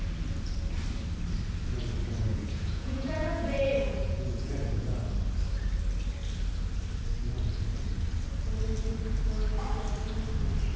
inner yard window, Piazza Cornelia Romana, Trieste, Italy - phone call